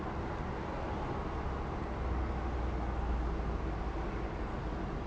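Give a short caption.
Steady outdoor traffic noise.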